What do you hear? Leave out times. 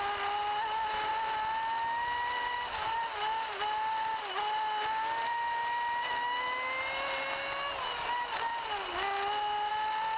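Nitro RC buggy's small glow engine running at high revs, heard close up from on board the car.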